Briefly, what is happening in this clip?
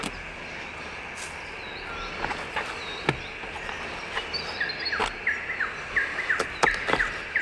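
Knife clicking and scraping against a plastic cutting board as fish is filleted. Birds chirp over a steady high drone in the background.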